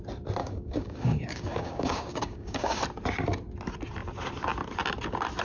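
A cardboard Hot Wheels ID box being slit open with a small knife and unpacked, a run of short scrapes, clicks and plastic crinkles as the box is pulled open and the clear blister tray slides out. The sharpest snap comes about one and a half seconds in.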